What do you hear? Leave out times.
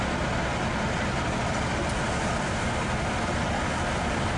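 Heavy diesel engines of an excavator and a dump truck running steadily.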